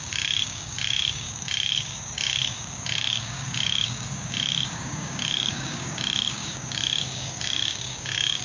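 Frog calls from the rice paddy, one call repeated evenly about one and a half times a second, over a steady high-pitched drone.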